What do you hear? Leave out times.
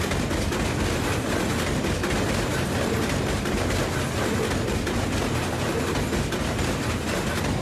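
R188 subway train running past on elevated track, its wheels clacking steadily over the rail joints.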